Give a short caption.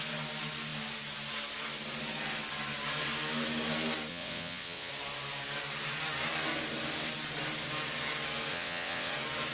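RCtimer 450 V2 quadcopter's four brushless motors and propellers buzzing steadily in a hover, the pitch wavering slightly as the motors speed up and slow down.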